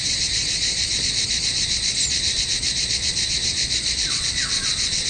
Unnamed Road, Piedralaves, Ávila, España - Chicharras y Oropéndola Europea
Grabando por la zona... escuché un ave que resultó ser Oropéndola Europea. Me pareció un sonido muy bonito y aunque había muchas chicharras... la Oropéndola se hacía oír entre el bosque.